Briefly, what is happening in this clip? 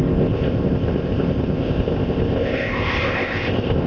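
Ski-Doo XP snowmobile's 600 SDI two-stroke twin running hard along a trail, fitted with an aftermarket Dynoport pipe and Big Core Barker silencer.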